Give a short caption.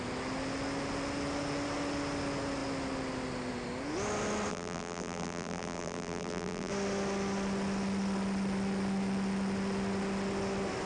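Electric motor and propeller of an RC plane heard from a camera mounted on the plane, a steady whine over wind rush.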